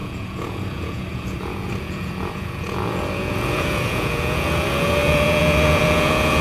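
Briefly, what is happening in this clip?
Motocross bikes idling at the starting gate, among them a close-by Honda CRF230 air-cooled four-stroke single.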